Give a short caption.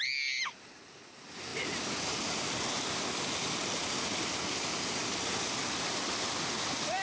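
A voice calls out a few times.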